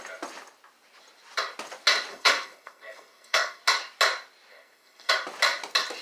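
Fists punching a hanging fabric hamper bag in three quick flurries of three or four blows each, sharp slapping hits that set the bag and the hoop frame rattling.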